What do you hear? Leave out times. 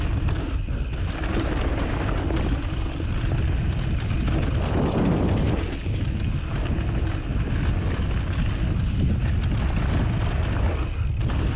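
Wind buffeting an action camera's microphone during a mountain bike descent on a dirt trail: a loud, steady low rumble with short dips.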